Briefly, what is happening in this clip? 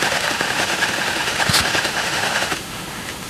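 Sony Aibo robot dog moving.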